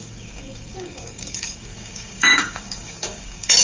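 Steel spoon and utensils clinking against steel cookware while spice powders are added to a pan: a few light clicks, then two sharp metallic clanks that ring briefly, the louder one near the end.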